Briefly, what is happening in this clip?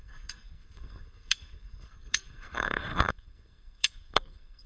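Sharp metallic knocks at uneven intervals as a hand-held steel bar with a T-handle is worked into snowy ground, with wind rumbling on the microphone.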